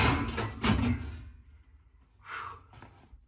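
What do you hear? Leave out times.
The 1969 Mustang fastback's sheet-metal rear package tray being shifted and worked into place, clattering and scraping against the car's body and roll bar in an uneven run of knocks.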